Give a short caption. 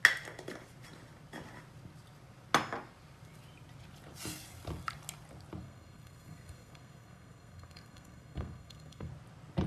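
A spatula stirring sliced mushrooms in a ceramic pot, knocking and scraping against the pot's sides at irregular moments, with a low steady hum underneath.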